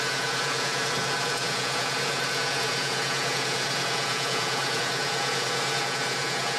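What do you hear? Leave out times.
Metal lathe running steadily with a steady multi-tone hum while a twist drill in the tailstock bores the first 3.75 mm hole into the spinning workpiece.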